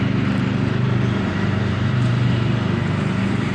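An engine running steadily at low speed, a constant low hum with a fast, even pulse.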